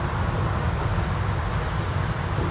Rathauspassage elevator to parking garage
getting into and taking the elevator up to the parkplatz top floor, Aporee workshop
Germany, 2 February 2010